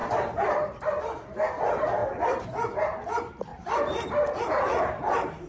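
Several dogs barking and yelping over and over, many short barks overlapping one another.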